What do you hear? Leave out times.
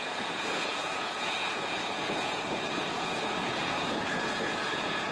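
A KC-10 Extender's three General Electric CF6 turbofan engines during takeoff and climb-out: steady jet engine noise with several high, steady whining tones on top.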